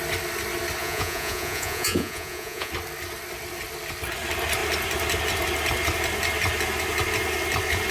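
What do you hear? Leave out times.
KitchenAid Artisan stand mixer running steadily with its wire whisk beating a thick cream mixture.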